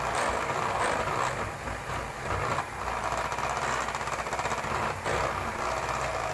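Electric hand mixer running steadily, its beaters whisking cake batter in a glass bowl. The mixer switches off near the end.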